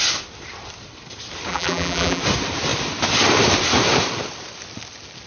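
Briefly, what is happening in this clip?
Tarp fabric rustling as it is handled and shaken, with snow swishing off it. Several short swishes.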